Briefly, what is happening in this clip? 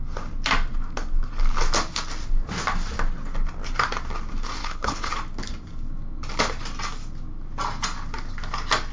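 Hands handling a box and packs of hockey trading cards: irregular rustling, crinkling of a pack wrapper being torn open, and light clicks of cardboard and cards being handled.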